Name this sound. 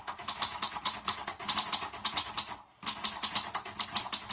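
clicks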